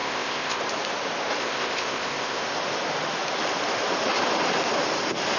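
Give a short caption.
Passenger trains rolling past on the tracks.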